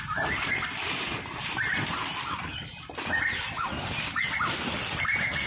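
Pig chewing and crunching green corn stalks and leaves, with an irregular crackle and rustle of the leaves as it feeds. Short high chirps come now and then over it.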